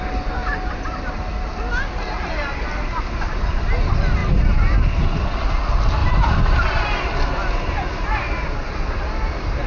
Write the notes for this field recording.
Walking through the park, Walking to and from the crowd, Duck calls, Binaural recording, Zoom H6+ Soundman OKM II